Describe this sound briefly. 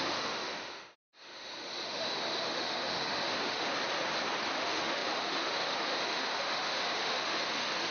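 Small sea waves breaking and washing up a sandy, rocky shore: a steady rush of surf with slow swells in loudness.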